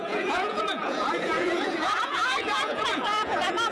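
Several people talking at once, loud overlapping chatter with no single voice standing out.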